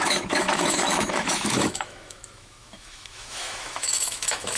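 Rusty metal tools and a chain rattling and clanking in an old toolbox as a chain-feed drilling attachment is tugged free. The rattling is dense for about two seconds, goes quiet, then picks up again in a short burst of jangling near the end.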